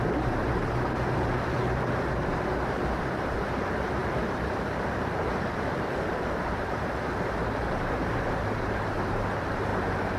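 Fast-flowing shallow river rushing over stones below a bridge, a steady roar of water. A low hum sits under it at the start and again near the end.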